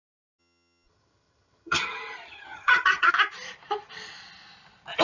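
Silence for about two seconds, then a girl laughing hard in quick bursts, easing off briefly before a second loud bout near the end.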